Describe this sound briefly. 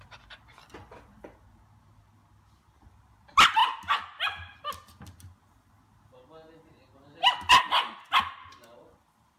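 Two-month-old Siberian Husky puppy barking.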